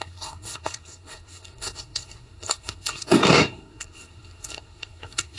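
Small scissors snipping a shiny plastic packet, with scattered faint crinkling ticks and one short, louder rustle of the packet about three seconds in.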